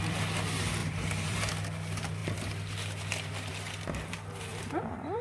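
Crumpled packing paper rustling and crinkling as hands dig through it in a cardboard box with divider cells, over a steady low hum. The rustling stops about four and a half seconds in.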